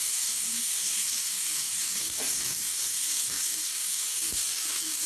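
A half-pound ball of ground beef sizzling steadily on a hot flat-top griddle, with a few faint ticks.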